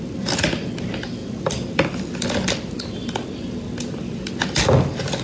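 Small scissors cutting a plastic zip-top bag: scattered quiet snips and crinkles at uneven intervals, with a louder click near the end.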